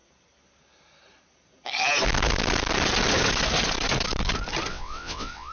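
About two seconds in, a sudden, deafening, heavily distorted blast of noise: an ear-rape meme punchline standing in for the hedgehog's sneeze. In the last second or so, short rising chirps repeat about three times a second over it.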